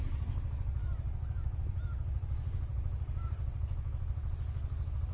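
A steady low rumble with a few faint bird chirps over it.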